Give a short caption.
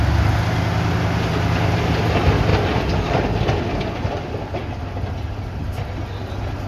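Nissan Diesel dump truck's diesel engine running steadily as gypsum rock slides and clatters out of the raised tipper bed, with scattered knocks of falling stones.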